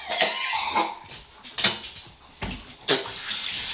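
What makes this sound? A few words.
faucet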